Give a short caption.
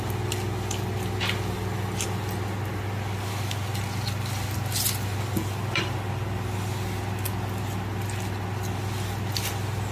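Steady low electrical hum from a running kitchen appliance, with a few faint clicks and scrapes from a utensil spreading sauce over breaded chicken on a baking tray.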